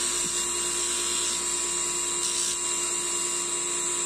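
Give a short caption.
Electric bench polishing motor running steadily with a small steel gun part pressed against its polishing wheel, a constant whine held at several fixed pitches. This is the polishing of the steel ahead of bluing.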